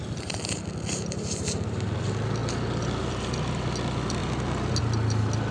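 A vehicle's engine and road noise while driving slowly: a low steady hum that grows a little louder about one and a half seconds in, with light clicks over it at first.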